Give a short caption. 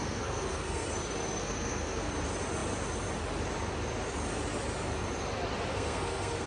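Steady mechanical noise of a running continuous rotary-drum carbonization furnace, its gas burners and fans.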